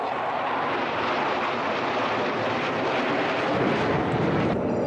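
Chengdu J-10 fighter jets flying over in formation: a steady, loud rushing of jet engine noise. Its high hiss changes abruptly near the end.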